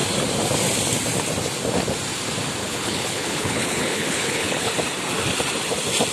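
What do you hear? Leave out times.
Sea waves washing in a steady rush onto a rocky, sandy shore.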